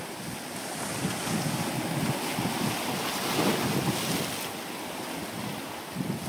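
Ocean surf breaking and washing over shoreline rocks in a steady wash that swells a little about halfway through, with wind buffeting the microphone.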